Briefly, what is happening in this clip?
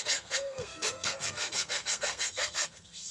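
Hacksaw cutting through a flattened PVC pipe in fast back-and-forth strokes, in several runs broken by short pauses.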